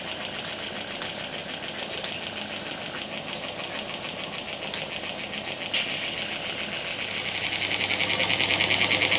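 Peake No. 4 'Powerhouse' toy steam beam engine running fast, its exhaust puffing in a rapid, even beat, with a few light clicks. About three-quarters of the way in it gets louder and a low hum comes in.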